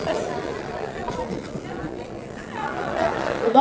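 Indistinct chatter from the audience in a large hall, with a man's voice starting to speak near the end.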